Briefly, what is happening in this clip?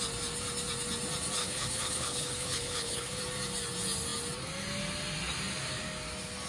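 Handheld electric angle grinder running under load, its disc grinding rusty steel and throwing sparks.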